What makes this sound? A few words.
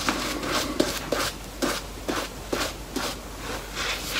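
shaving brush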